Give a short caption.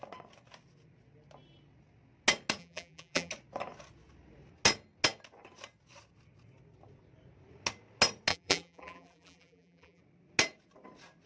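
Hand hammer striking a cold chisel held against a steel clutch plate: sharp metallic clinks with a brief ring, in irregular bursts of a few blows and single strikes, as the plate is stripped for relining.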